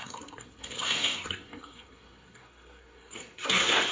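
Water splashing: tap water running into a plastic pitcher with a splash about a second in, then, near the end, a louder splashing pour as the pitcher is emptied into a clear plastic storage bin.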